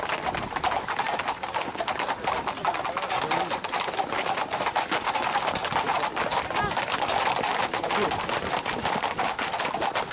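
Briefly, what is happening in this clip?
Hooves of a group of Camargue horses clattering fast and densely on an asphalt road, with the voices of a crowd mixed in.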